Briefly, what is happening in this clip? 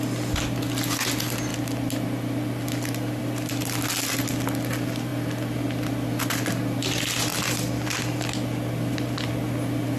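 Paper and plastic packaging being handled and crinkled, in scattered short crackles with a steady low hum underneath.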